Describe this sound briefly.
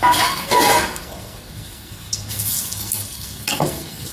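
Hands squeezing and shaping a moist cabbage-and-carrot mixture in a steel bowl, with scattered clinks and knocks of steel bowls, over a low steady sizzle of balls deep-frying in oil.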